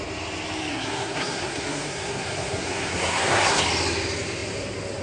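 Steady engine hum and road noise heard from inside a moving car. A louder rush of noise swells and fades about halfway through.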